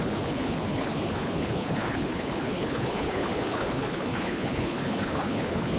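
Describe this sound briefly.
Helicopter in flight heard from inside.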